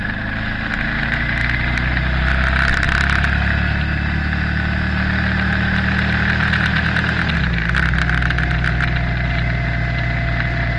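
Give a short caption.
Motorcycle engine running while riding along a country road, with wind and road noise.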